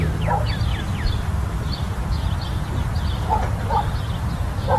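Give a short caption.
Animal calls.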